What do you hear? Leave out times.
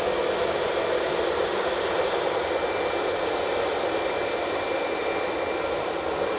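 Boeing 737-8 MAX's CFM LEAP-1B turbofan engines running at low thrust as the airliner taxis after landing.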